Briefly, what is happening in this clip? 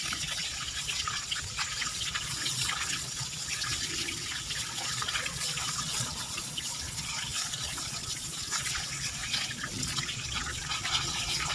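Water from a garden hose, spread by a thumb over its mouth, splashing steadily onto a rock and bonsai roots.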